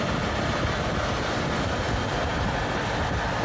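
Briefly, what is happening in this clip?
Claas Lexion 570+ combine harvester cutting spring barley.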